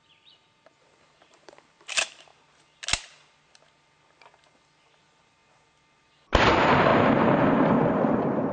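Two sharp clicks about a second apart, then a sudden loud shotgun blast near the end that dies away slowly over several seconds.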